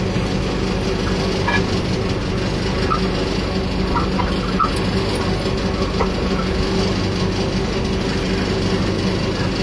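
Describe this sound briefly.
Truck-mounted water well drilling rig running steadily while drilling: an even mechanical hum that holds a constant pitch.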